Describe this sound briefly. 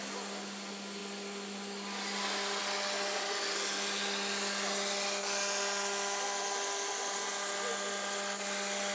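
CNC router spindle running at a steady speed with a constant hum and high whine as its bit cuts into a wood-based board.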